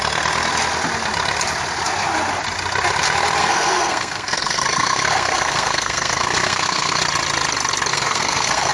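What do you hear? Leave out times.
Tractor diesel engine running under load as its front-end loader works dirt.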